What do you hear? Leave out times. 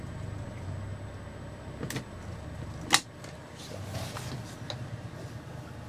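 Motorboat engine running at low revs, a steady low hum, during a slow docking manoeuvre out of gear.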